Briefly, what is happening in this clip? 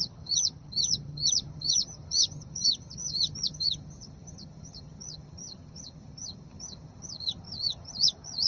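Newborn chicks peeping.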